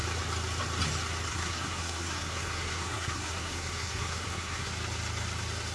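Tractor diesel engine running steadily while its rear rotary tiller churns through mud and water in a flooded paddy field, with one brief knock about half a second in.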